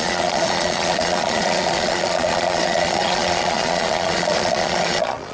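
Breville Infuser espresso machine's vibratory pump running with a steady hum while hot water flows from the wand into a stainless pitcher, flushing the hot-water circuit; it cuts off suddenly about five seconds in.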